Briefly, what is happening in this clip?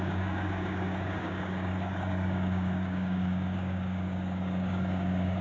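Kubota DC-70 rice combine harvester's diesel engine running steadily under load as it cuts and threshes rice, a loud even hum with the dense whir of the machinery.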